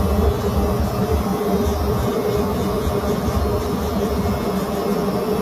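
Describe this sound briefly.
Electric hair clippers running steadily against the head during a self-administered haircut, a constant hum with no breaks.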